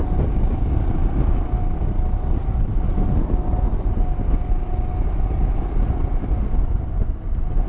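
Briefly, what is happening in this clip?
Motorcycle riding along at steady speed: a heavy rush of wind noise on the microphone with the engine's steady drone beneath it.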